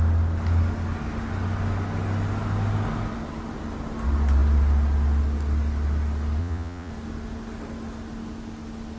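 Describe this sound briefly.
Industrial lockstitch sewing machine sewing through gathered fabric in two runs.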